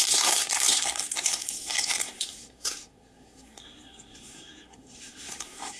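Foil wrapper of a baseball-card pack being torn open and crinkled, a dense crackle for about two and a half seconds, then a single click. After a near-silent pause, faint rustling of cards being handled near the end.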